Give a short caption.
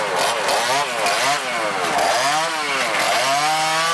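Chainsaw revving up and down over and over.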